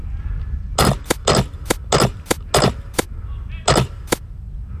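Gas blowback airsoft DMR firing about ten quick semi-automatic shots in a burst of unevenly spaced trigger pulls, starting about a second in and stopping a second before the end.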